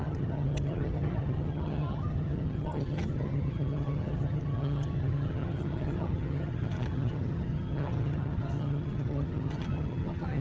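Busy outdoor city ambience: a steady low rumble with people talking in the background and a few sharp clicks scattered through it.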